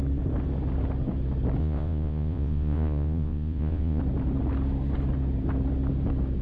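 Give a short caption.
Off-road vehicle engine running at a steady trail speed with small rises and dips in pitch, over constant crackling and rattling from the tyres on a gravel dirt trail and wind on the microphone.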